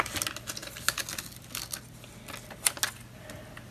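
A paper sticker being peeled from its backing sheet and pressed onto a planner page: faint, irregular paper crackles and small taps, with one sharper tick about three seconds in.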